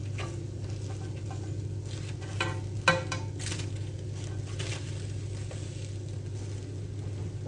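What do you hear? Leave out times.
Hot chicken wings sizzling faintly on a parchment-lined baking tray after about 15 minutes at 220 °C, with scattered clicks and taps of tongs as the wings are turned over. A steady low hum runs underneath.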